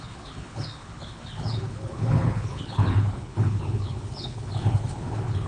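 Small birds chirping, short high calls repeated every half second or so, over a low rumble that grows louder about one and a half seconds in.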